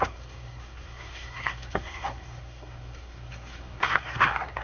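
Steel wool being rubbed on a metal fishing-reel spool to buff off tarnish: a few light clicks and taps of handling, then a spell of scratchy rubbing near the end.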